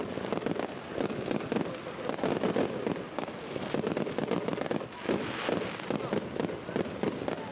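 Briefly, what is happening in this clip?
Aerial fireworks bursting one after another: a dense, continuous barrage of bangs and crackling from shells and rising sparking tails, without a pause.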